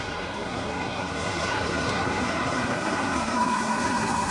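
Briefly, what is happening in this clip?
CN double-stack container train passing.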